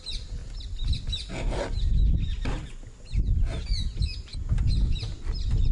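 A kitchen knife cutting through a block of cheddar cheese on a wooden board, with a few separate cuts. Birds chirp over it again and again, with a low rumble underneath.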